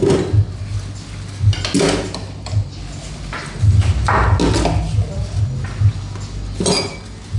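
Dishes and utensils clattering in a kitchen sink as they are washed by hand, with several sharp clinks a second or two apart.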